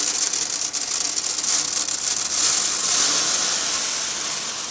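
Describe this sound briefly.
Dry corn kernels sliding and falling on the sheet-metal hopper of a grain crusher as a gloved hand sweeps them in.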